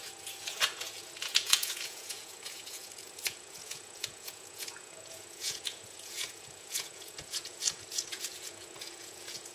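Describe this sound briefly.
Crisp dried nori being folded and pressed by hand on a bamboo sushi mat: scattered small crackles, rustles and clicks, with a faint steady high tone underneath.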